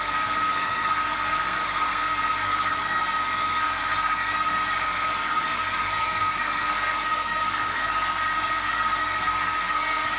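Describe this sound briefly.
ProtoTrak CNC lathe spindle running at about 950 RPM while an indexable insert takes a finish cut along a propeller shaft. It is a steady machine whine made of several fixed tones over an even hiss of cutting, without a break.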